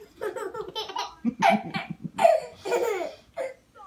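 A baby laughing in several bursts.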